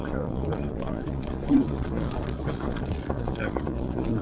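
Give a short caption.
Steady vehicle running noise inside a police patrol car.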